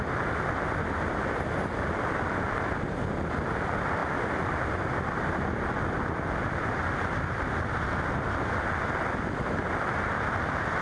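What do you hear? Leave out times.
Wind rushing over a helmet-mounted camera's microphone on a 2015 Yamaha FZ-07 motorcycle cruising at highway speed.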